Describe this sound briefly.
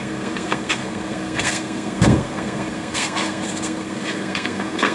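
Plastic parts of a 12A-type laser toner cartridge clicking and knocking as they are handled and taken apart: scattered sharp clicks.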